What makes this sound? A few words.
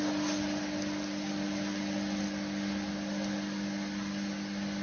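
washing machine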